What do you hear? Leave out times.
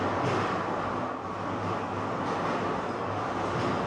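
Featherweight combat robots fighting in an enclosed arena: a continuous loud whir and rattle of motors and weapons, broken by several sharp impacts of robots striking each other or the arena.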